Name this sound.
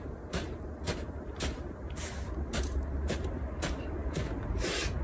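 hands in sand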